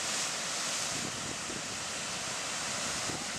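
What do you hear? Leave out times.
Steady, loud rushing of churning whitewater at a river standing wave.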